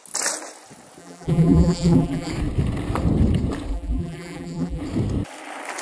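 Wind buffeting a bike-mounted camera's microphone while riding down a dirt trail: a loud, low rumble that starts abruptly about a second in and cuts off shortly before the end. Near the end comes a short rushing whoosh as the bike passes close.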